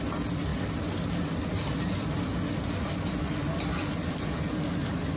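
Gas wok burner running at high heat, a steady low roar, with sauce and stir-fried beef and vegetables sizzling in the wok.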